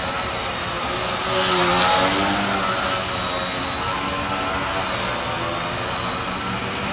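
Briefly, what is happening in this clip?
Electric motor and propeller of a 16 oz EPP foam Yak RC aerobatic plane in flight, a buzzing whine whose pitch rises and falls with the throttle.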